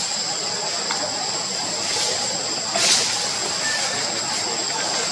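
Steady high-pitched drone of insects, holding two constant tones, with a short burst of rustling noise about three seconds in.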